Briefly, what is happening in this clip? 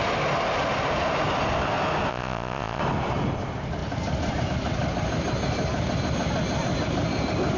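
Engines of heavy machinery running steadily.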